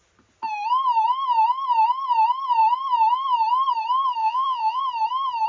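WB1400 carrier control point sounding a warbling alarm tone, the attack warning of the four-minute warning. It starts with a click and comes in about a second later, a steady pitch rising and falling about two and a half times a second.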